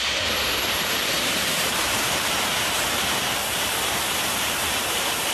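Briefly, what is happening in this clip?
E6+E5 coupled Shinkansen passing through the station at speed without stopping.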